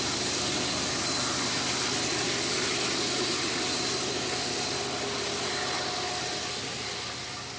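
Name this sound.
freight train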